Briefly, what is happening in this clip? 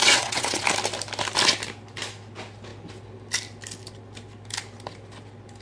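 A foil pack of 1992 Fleer Ultra football cards being torn open.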